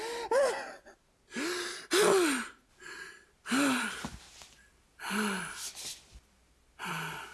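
A young man sobbing: a series of breathy, gasping sobs, roughly one a second, each with a pitch that rises and falls.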